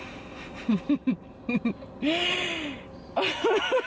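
A woman laughing in several breathy bouts, the laugh getting more voiced and pitched toward the end.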